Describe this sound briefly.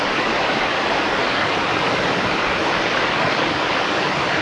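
Mountain stream tumbling over rocks in small waterfalls.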